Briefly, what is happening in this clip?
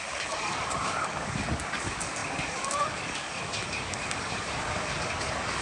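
Backyard poultry around the feeder.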